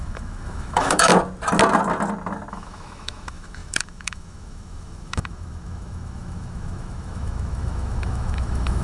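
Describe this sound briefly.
Handling noise from cleaning lint out of a small stacked dryer's lint screen and cowl.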